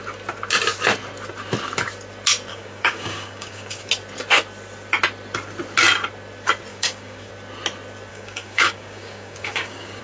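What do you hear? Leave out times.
Small parts being handled on a workbench: scattered sharp clicks and taps of screws and plastic pieces.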